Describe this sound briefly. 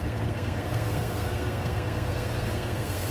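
Commercial spiral dough mixer running steadily, with a low hum from its motor as the spiral hook works flour into a rough, shaggy dough in a stainless steel bowl.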